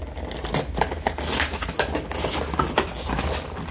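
Plastic shrink-wrap film being torn and peeled off a cardboard box by hand: a run of irregular crinkling crackles.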